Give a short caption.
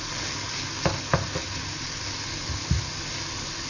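Eggs and spinach frying in a nonstick pan, a steady sizzle throughout.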